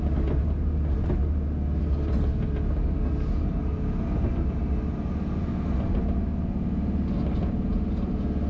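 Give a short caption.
JCB Pothole Pro's diesel engine running steadily, heard from inside the cab, with two stretches of heavier working sound as the digging arm moves under hydraulic load.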